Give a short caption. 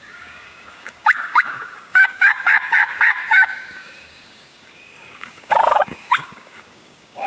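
Rio Grande wild turkeys gobbling.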